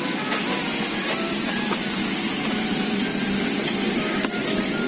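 Steady rushing hum inside a Boeing 777-300ER cabin on the ground: the airflow of the cabin air-conditioning. A few faint short tones sound over it.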